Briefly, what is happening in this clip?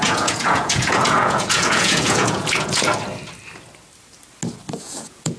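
Bathwater splashing and sloshing in a tub as a wet guinea pig is handled, mixed with small clicks.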